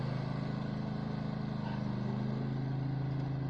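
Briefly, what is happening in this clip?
Riding lawn mower engine running steadily at speed.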